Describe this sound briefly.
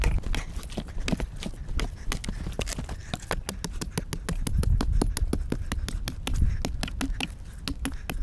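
Hatchet striking wood.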